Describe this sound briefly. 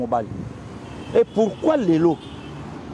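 A man speaking in short phrases with pauses, and a steady hum of road traffic underneath that is heard in the gaps.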